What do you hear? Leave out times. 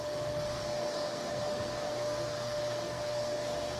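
Steady fan-like whir of running shop machinery, with a constant mid-pitched tone and a low hum over it.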